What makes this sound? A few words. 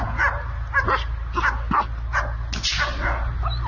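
dog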